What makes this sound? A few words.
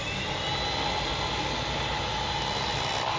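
hand mixer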